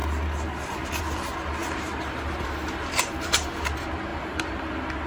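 Pages of a small paperback book being handled and leafed through by hand: soft paper rustling and a few crisp page flicks, over a steady low hum.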